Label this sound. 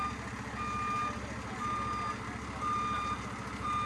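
reverse alarm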